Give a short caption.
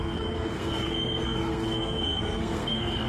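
Fire alarm sounding.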